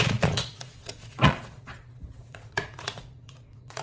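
Tarot cards being handled from a deck: a short rustling flurry at the start, then a few scattered sharp card snaps and taps as cards are pulled and set down.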